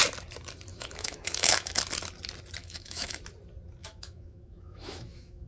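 Foil wrapper of a Pokémon card booster pack being torn open and crinkled in the hands: a quick run of sharp tearing and crackling, loudest about a third of a second and one and a half seconds in, then a few softer crinkles as the cards come out.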